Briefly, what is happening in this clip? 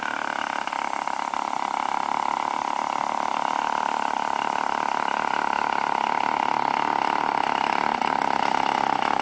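Small motorcycle engine of a homemade wooden motorcycle running as it rides up the street and past.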